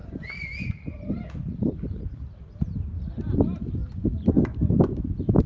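Indistinct voices of people talking and calling out, with one high whistle-like call about half a second in that rises and then holds briefly.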